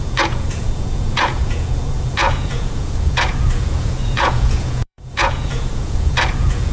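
Sharp ticks about once a second, evenly spaced like a clock's, over a steady low rumble. Both cut out briefly about five seconds in, then resume.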